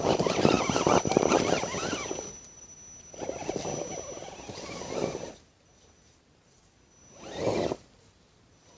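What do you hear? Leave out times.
Radio-controlled Axial Wraith rock crawler's brushless electric motor and geared drivetrain whirring in stop-start bursts as it is throttled up a rocky dirt trail, with its tyres scrabbling over rock and leaves.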